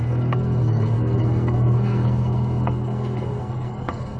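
A motor vehicle's engine running close by, a steady low hum that grows a little louder about two seconds in and then fades. Light clicks come about once a second throughout.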